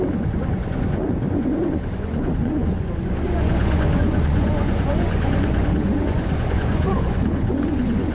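4x4 pickup truck driving over desert sand, a loud steady engine drone with road noise, heard from on board the moving vehicle.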